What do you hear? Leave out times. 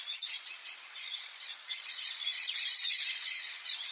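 Birds chirping over a steady, high-pitched insect drone, with no low sounds at all.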